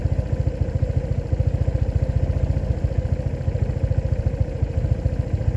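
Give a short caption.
A small engine running steadily at idle, a fast, even chugging with a steady hum over it.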